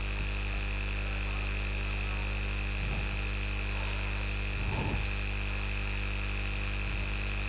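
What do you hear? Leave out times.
Steady electrical mains hum with hiss and a few constant high-pitched whines, the background noise of the recording chain.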